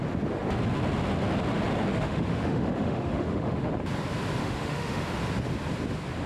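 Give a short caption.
Steady roar of Niagara's Horseshoe Falls, a dense rushing of falling water, with wind buffeting the microphone.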